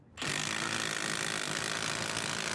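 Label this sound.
impact wrench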